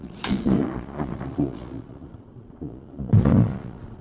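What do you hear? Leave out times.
Knocks and clunks of a stainless countertop microwave being picked up and handled as it is lifted toward a shelf.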